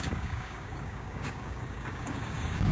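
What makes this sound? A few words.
earthmoving machine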